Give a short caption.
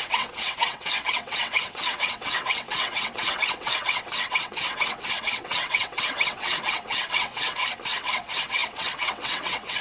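Hand hacksaw cutting a steel die blank held in a vise. A few light, uneven strokes come first while the blade starts its cut on a corner.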